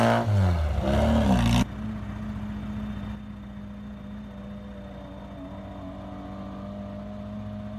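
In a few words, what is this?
vehicle engine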